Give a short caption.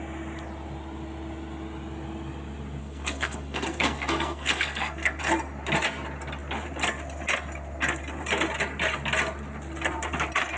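Compact crawler excavator's diesel engine running steadily, with bursts of clicking and knocking as the bucket works through mud and woody debris.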